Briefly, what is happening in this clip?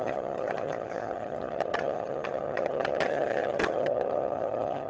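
Skateboard ridden across a skate park.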